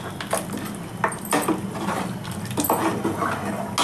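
Metal ladle stirring a thin curry in an aluminium pressure cooker, knocking and scraping against the pot's sides several times at irregular intervals.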